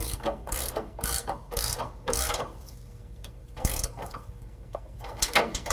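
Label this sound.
ratcheting wrench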